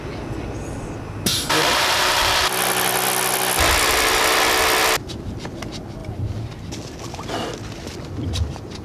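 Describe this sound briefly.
Compressed-air blowgun blowing rock dust out of a drilled blast hole in a boulder, in two long hissing blasts.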